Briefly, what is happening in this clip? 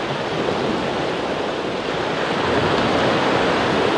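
Small sea waves washing onto a pebbly shore and over low rocks.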